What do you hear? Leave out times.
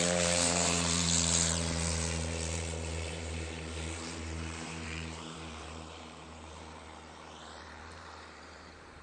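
Diamond DA40 single-engine light aircraft: its engine and propeller run steadily at low power.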